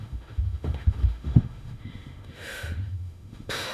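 Low thumps and shuffling of a person moving about, a short hiss a little before three seconds in, then a sharp intake of breath near the end.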